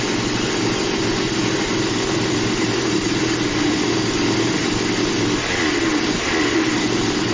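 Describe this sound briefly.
400cc two-stroke motorcycle engine running on a test stand, its speed shifting a little as the carburettor is being set by hand.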